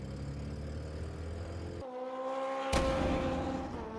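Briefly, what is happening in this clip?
1993 Toyota pickup truck's engine running as it is driven.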